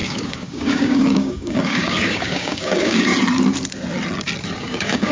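A large pot of orange juice thickening with roasted semolina, boiling hard: low, throaty bubbling blurps come about once a second. A few sharp knocks come in the second half.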